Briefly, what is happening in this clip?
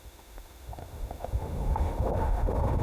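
Water heard through an action camera held under the surface: a muffled low rumbling and gurgling as hands move through the water around the housing, with scattered sharp clicks.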